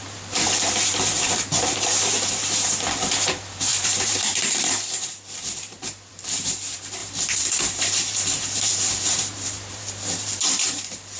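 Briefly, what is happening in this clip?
Rustling and crinkling of unboxing packaging: plastic bags and paper or foam wrapping being handled in irregular bursts.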